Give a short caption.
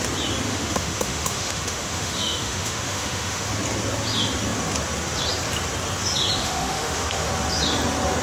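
Pileated woodpecker chiselling into a tree trunk: irregular sharp knocks of bill on wood, some single and some in quick clusters. Short high chirps repeat over a steady background hiss.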